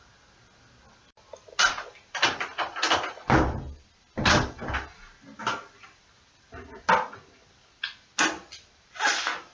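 A dozen or so sharp knocks and bangs at irregular intervals, starting about one and a half seconds in.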